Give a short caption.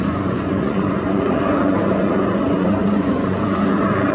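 Airbus H145 helicopter running steadily on the ground, its twin turbines and spinning rotor making a steady, even hum.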